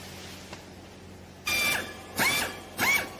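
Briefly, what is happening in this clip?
Handheld strapping tool tensioning green plastic strap around a bale.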